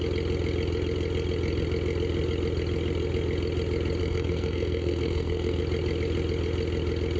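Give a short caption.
Jeep Cherokee XJ idling steadily after a cold start through a 2.5-inch side-exit exhaust with a stainless Nexus center-inlet, center-outlet muffler, the tailpipe exiting just ahead of the rear wheel.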